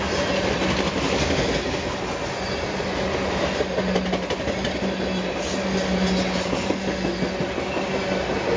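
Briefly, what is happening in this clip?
Union Pacific freight train's covered hopper cars rolling past at speed: a continuous loud rumble with the wheels clicking over the rail joints and a steady low hum underneath.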